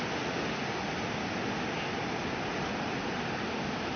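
Ocean surf breaking and washing through whitewater: a steady, even rush of noise.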